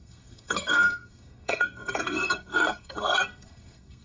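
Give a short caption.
Metal clinks and knocks as a high-pressure fuel pump housing and its metal parts are handled on a bench.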